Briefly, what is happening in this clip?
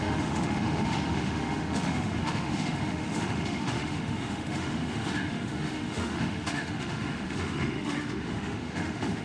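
Fendt 818 tractor running under load while pulling a Claas Quadrant 2200 large square baler that is pressing hay, with the baler's mechanism clattering in a rapid rhythm.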